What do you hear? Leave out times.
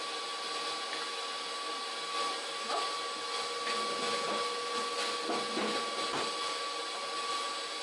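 KitchenAid bowl-lift stand mixer running steadily, its motor humming as the whisk whips egg whites.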